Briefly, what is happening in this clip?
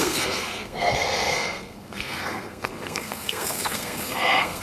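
Close-up eating sounds: chewing and smacking on a mouthful of braised fatty meat, with wet clicks and breaths coming in irregular bursts.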